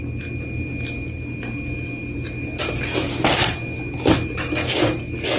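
A handful of short crinkling rustles from something being handled and pulled about, starting about halfway through and coming in quick succession to the end. Before that there is only a low steady background.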